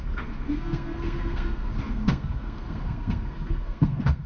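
Škoda 39T tram running on its rails, heard from on board: a low rumble with irregular knocks and clicks from the track, and a brief steady hum about a second in.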